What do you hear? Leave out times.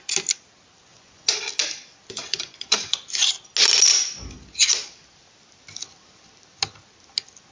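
Irregular clicks, taps and scrapes of fingers and a small metal tool working on a netbook's exposed circuit boards and plastic case.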